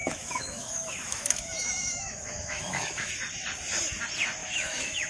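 Farmyard birds chirping in many quick short notes, with a fowl-like call about two seconds in, over a thin steady high-pitched tone.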